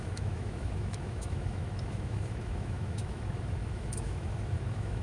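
A few faint, light clicks, spaced irregularly, over a steady low hum.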